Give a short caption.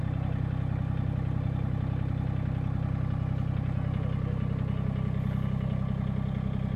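Massey Ferguson GC1710 sub-compact tractor's three-cylinder diesel engine running at a steady speed while the backhoe is worked.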